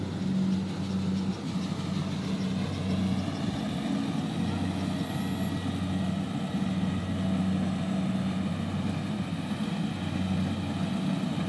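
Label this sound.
combine harvester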